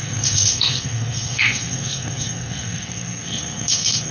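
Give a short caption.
A cricket trilling as one steady high-pitched note, over a faint low hum.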